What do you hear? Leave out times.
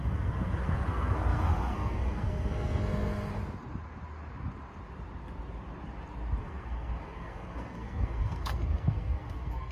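Street ambience with a car passing: a low rumble and hiss that swell and fade.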